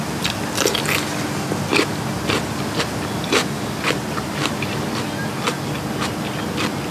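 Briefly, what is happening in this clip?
Close-miked chewing of a crisp raw vegetable: irregular crunches and mouth clicks.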